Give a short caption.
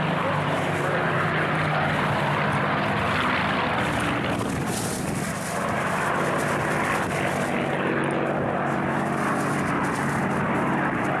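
Piston engines of a formation of Spitfire fighters droning steadily as they fly past, swelling and easing slightly as the aircraft pass.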